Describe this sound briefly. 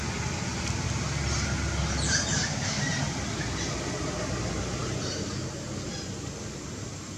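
Steady low rumbling background noise outdoors.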